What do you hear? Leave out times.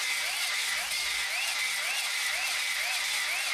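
Cordless drill spinning a Flex-Hone ball hone inside an oiled cylinder bore of a cast-iron LQ9 6.0 V8 block, honing the wall to clean up pitting.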